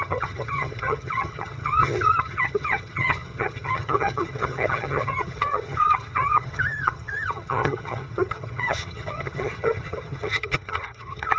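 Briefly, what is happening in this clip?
Eleven-day-old Icelandic Sheepdog puppies whimpering and squeaking.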